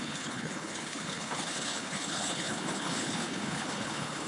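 Steam-hauled train departing, with a steady rolling noise from the train on the rails.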